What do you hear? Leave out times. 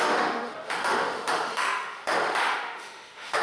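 Table tennis rally.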